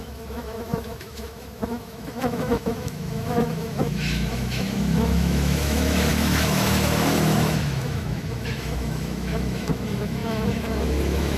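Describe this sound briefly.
Stingless bees (Trigona biroi) buzzing steadily around their opened wooden hive box, with scattered clicks and knocks from hands working in the nest.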